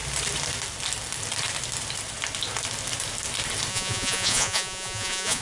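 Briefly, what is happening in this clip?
Dried shrimp sizzling and crackling steadily in hot coconut oil in a black kadai, frying until crisp.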